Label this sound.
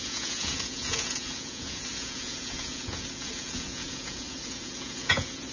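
frying food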